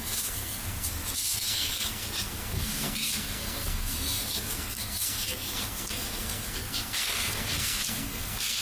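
Large sheets of drawing paper rustling and sliding against one another as they are leafed through and turned over, in a few brushing bursts, the loudest near the end. A steady low hum sits underneath.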